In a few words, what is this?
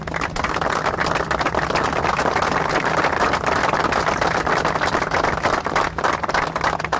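applause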